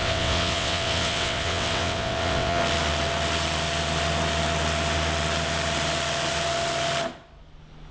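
Pressure washer running steadily, its motor humming with a steady whine under the hiss of the water jet, then cutting off abruptly near the end.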